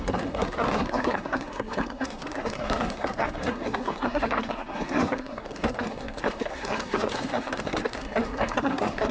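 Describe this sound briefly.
Electric mountain bike (Merida eONE-Sixty) rattling down a dirt singletrack: tyres running over dirt and loose stones, with the chain and frame clattering over the bumps.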